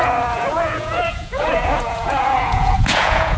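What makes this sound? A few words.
beagle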